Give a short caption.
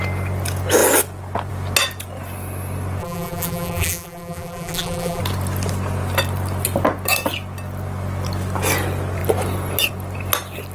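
Metal spoon and fork clinking and scraping on a ceramic plate in scattered, irregular clicks, over a steady low hum.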